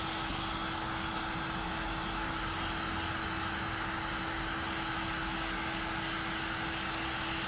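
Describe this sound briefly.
Handheld electric heat gun running steadily, its fan blowing with a constant hum while it heat-shrinks ceramic tint film to the curve of a car's rear window glass.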